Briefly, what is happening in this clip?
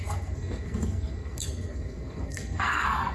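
Close-miked eating sounds of a person biting and chewing Indian mango slices: irregular clicks and mouth smacks throughout, over a steady low hum.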